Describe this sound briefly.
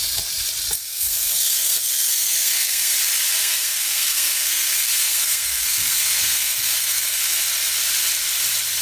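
Marinated fish pieces hitting hot oil in a non-stick frying pan and frying.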